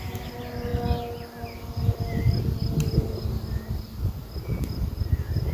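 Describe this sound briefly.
Field insects chirping in a steady, rapid pulse.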